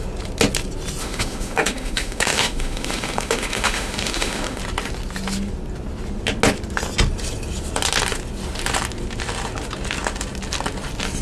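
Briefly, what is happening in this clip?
Blocks of gym chalk, some dyed yellow, being crushed and squeezed in bare hands: irregular, medium-crunchy cracks and crackles as the blocks break, with softer crumbling of chunks and powder in between.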